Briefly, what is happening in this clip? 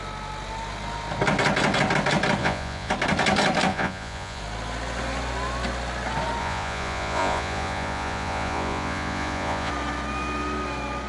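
Schaeff wheel loader's diesel engine running as it pushes and levels soil.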